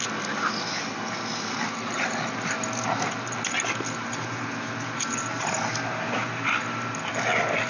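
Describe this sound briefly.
Two Siberian huskies play-fighting, giving short growls and whines that come and go in scattered bursts over a steady background hum.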